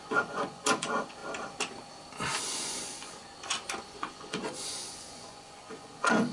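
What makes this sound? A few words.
3D printer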